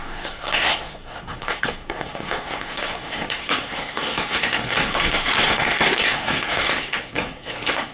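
Paper leaflets and wrapping paper from a laptop box rustling and crinkling as they are handled, in irregular crackles, loudest a little past the middle.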